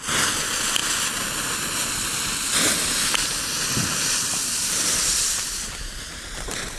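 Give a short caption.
Small firework ground fountains hissing as they spray sparks.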